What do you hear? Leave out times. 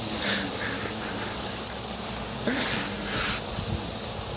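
Insects droning in the high register, a hiss that swells louder and eases back a few times, with a few soft clicks.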